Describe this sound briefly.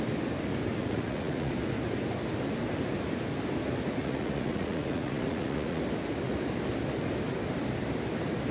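Shallow stream rushing steadily over rocks and gravel, an even, unbroken water noise.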